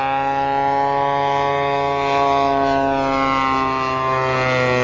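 Model aircraft engine running at a steady speed, a propeller drone holding nearly one pitch with only a slight drift.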